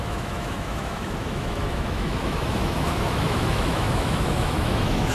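Surf crashing against shoreline rocks: a big wave breaking and its spray and white water rushing. The noise builds steadily louder.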